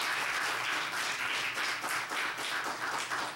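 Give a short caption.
Congregation applauding.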